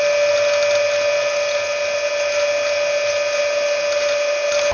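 Small lathe's spindle motor running steadily as the workpiece turns slowly under a paint marker: one steady whine over a hiss, cutting off suddenly near the end.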